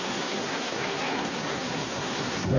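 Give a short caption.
Heavy rain falling steadily and pouring off the edge of a corrugated metal roof during a thunderstorm.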